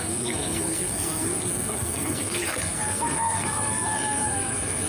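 A rooster crowing faintly, one drawn-out call about three seconds in, over a steady high-pitched hiss.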